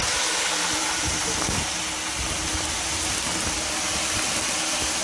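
Gas stove burner running steadily under a covered aluminium pot, a continuous rushing noise, with a single light knock about one and a half seconds in.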